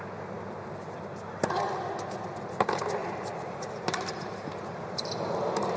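Tennis rally: racket strokes on the ball, sharp hits roughly every second or so, over a low, steady crowd murmur.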